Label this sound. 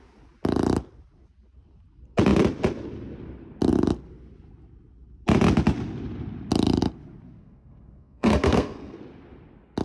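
fireworks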